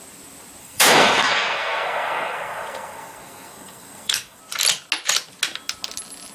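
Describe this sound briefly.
A single rifle shot from a bolt-action Ruger Precision Rifle in .243 Winchester.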